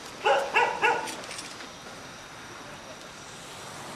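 A dog barking three short times in quick succession about a second in, then faint steady background.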